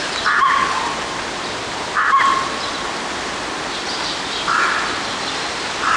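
Four short, harsh animal calls spaced a second or two apart, the first two the loudest.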